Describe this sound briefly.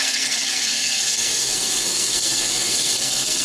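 Half-inch spindle gouge cutting dry wood on a spinning lathe.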